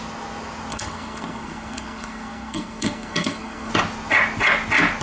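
Small hand tools clicking against the charging port board of a Samsung Galaxy A40: a precision screwdriver turning out a board screw and a spudger working a flex connector. One click comes about half a second in, then a quick run of sharp clicks and taps, loudest in the second half.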